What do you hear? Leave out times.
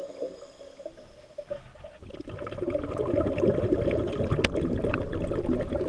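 Scuba diver breathing through a regulator underwater.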